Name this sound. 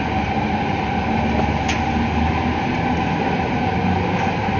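machine hum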